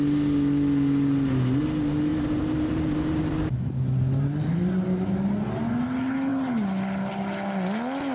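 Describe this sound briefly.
Cummins diesel pickup truck engine under hard acceleration, its note climbing and dropping back in steps.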